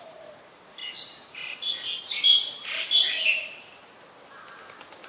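Black-collared starling calling: a rapid string of varied notes, loud and about three seconds long, starting about a second in.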